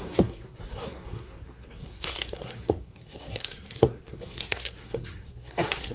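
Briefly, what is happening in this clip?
Sulcata tortoise eating, with irregular crunches and tearing sounds as it bites and pulls at its food.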